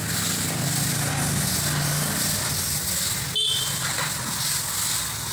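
Wooden float rubbed over fresh cement plaster on a brick column: a continuous scraping over a low steady hum. About three seconds in, a short high-pitched sound is the loudest moment.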